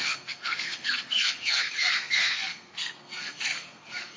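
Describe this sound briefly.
Birds squawking and calling in rapid runs of short calls, in bursts with brief pauses between them.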